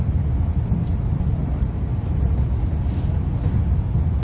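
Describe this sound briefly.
Steady low rumble of an ITX-Saemaeul electric multiple-unit train running along the line, heard from inside the passenger cabin, with a few short clicks scattered through it.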